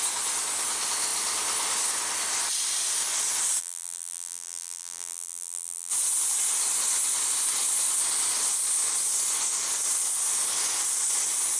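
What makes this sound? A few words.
cutting torch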